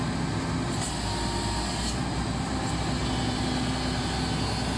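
Horizontal directional drilling rig's engine running steadily, with a few faint ticks about one, two and three seconds in.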